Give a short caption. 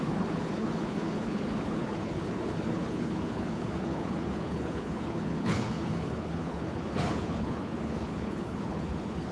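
Steady rumble of an underground subway station, slowly fading.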